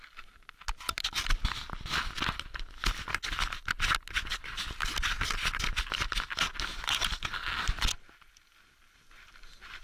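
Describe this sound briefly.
Mountain bike riding over rough ground, heard through a body-mounted action camera: a dense clatter of knocks, scraping and crackle as the camera and bike rattle.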